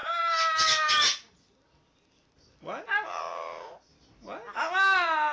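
Double yellow-headed Amazon parrot calling: three loud, drawn-out, speech-like vocalisations, the middle one rougher and the last wavering down and up in pitch.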